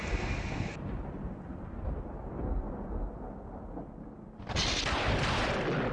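Thunder: a deep rolling rumble that swells into a long, loud thunderclap about four and a half seconds in.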